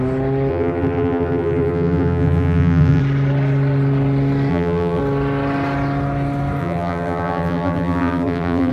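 Aerobatic propeller plane's engine droning overhead at a steady pitch, with a slight dip in pitch right at the start.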